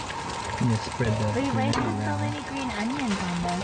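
Korean pancake batter with green onions frying in a pan on a portable gas stove: a steady sizzle. A utensil knocks once against the pan about two seconds in.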